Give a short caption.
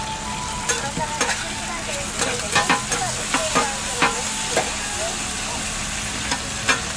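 Sausages, eggs and meat sizzling on a flat-top griddle, a steady high hiss, with metal tongs and a spatula clicking and scraping against the hot plate.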